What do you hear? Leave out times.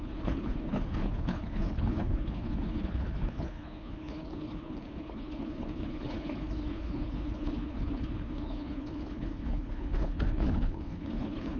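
Wind buffeting and rolling noise picked up by a handlebar-mounted GoPro Hero 9 on a moving bicycle, with a few sharp knocks as the bike jolts over bumps.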